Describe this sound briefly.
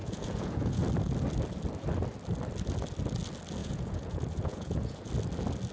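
Wind buffeting the microphone of a phone carried on a moving bicycle, a steady low rumble with road and tyre noise underneath.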